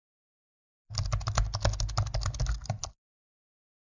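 Keyboard typing: a fast run of key clicks lasting about two seconds, starting about a second in and stopping abruptly.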